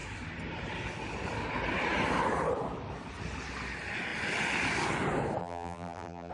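Cars passing close on a road, two one after the other about two and a half seconds apart, each passing swelling and then fading, over a steady traffic hum.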